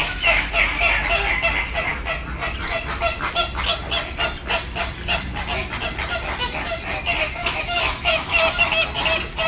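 Birds in an aviary calling: a steady run of short repeated calls, about three a second, with higher chatter from other birds over it.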